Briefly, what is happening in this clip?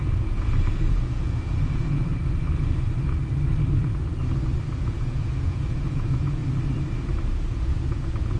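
Airflow buffeting the camera microphone during a paraglider flight: a steady low rumble that swells and eases, with a faint high steady whistle above it.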